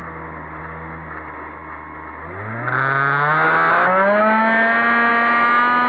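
Electric motor and propeller of a Multiplex EasyStar 3 foam RC plane, heard from on board: a low hum at part throttle, then throttled up about two seconds in, its pitch rising into a much louder, steady whine. A short rush of noise comes about three and a half seconds in.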